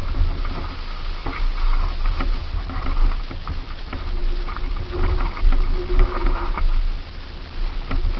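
Mountain bike riding over a loose gravel trail: tyres crunching and the bike rattling, with many scattered clicks over a steady low rumble.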